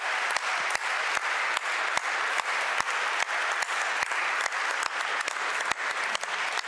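Audience applauding in a large church hall, with some loud single claps close by standing out at a steady beat of about two to three a second.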